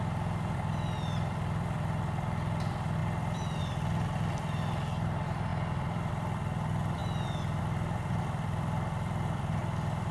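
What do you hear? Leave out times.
Honda EU3000is inverter generator running steadily under a light load, only charging a laptop and phones. A few short, high, falling chirps sound over the hum.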